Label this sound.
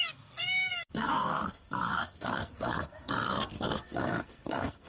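animal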